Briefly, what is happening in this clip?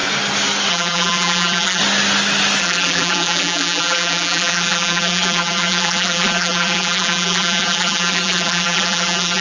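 Automatic glass bottle washing machine running: a loud, steady mechanical noise with a low hum underneath that fades out for a while and comes back.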